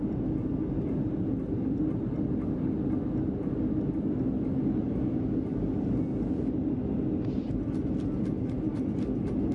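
Jet airliner cabin noise heard from a window seat: the steady drone of the engines and rushing air during the descent, strongest in a low hum.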